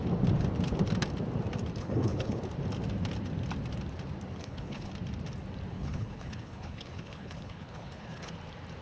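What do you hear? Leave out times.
Steady rain falling, an even hiss with scattered drop patter.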